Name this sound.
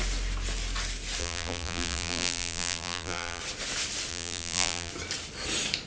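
nose blowing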